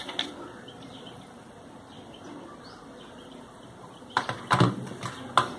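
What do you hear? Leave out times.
Quick plastic clicks and taps from handling a mini grinder (rotary tool) as its nose cap is unscrewed and small accessories are moved about, with birds chirping in the background.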